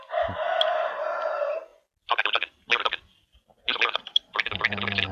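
An animal call held for about two seconds, then several shorter broken calls, with a low steady hum under the last of them.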